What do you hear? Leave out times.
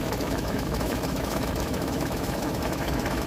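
Wok of coconut milk with string beans simmering: a steady, low bubbling and crackling that holds even throughout.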